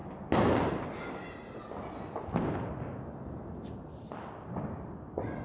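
Firecrackers bursting: one loud bang about half a second in with a long fading echo, another sharp bang about two seconds later, then several smaller, more distant pops.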